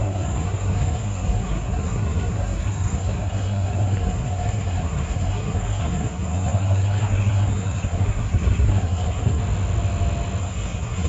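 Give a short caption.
A motor vehicle running steadily, a continuous low engine and road rumble whose engine note shifts slightly in pitch now and then.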